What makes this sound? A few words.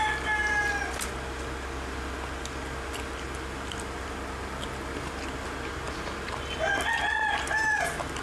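rooster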